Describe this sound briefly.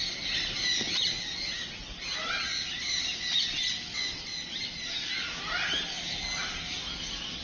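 Many caged parrots and songbirds calling at once: lots of short rising squeaky parrot calls over constant chirping.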